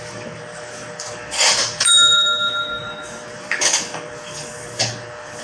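A single bright ding: something struck once, about two seconds in, ringing out for about a second right after a brief rustle. Softer rustles and a small click follow.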